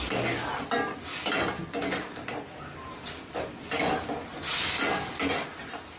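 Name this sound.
stirring pan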